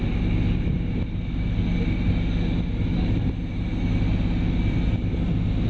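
Sailboat's auxiliary engine running steadily, a low, even hum with a thin steady whine above it.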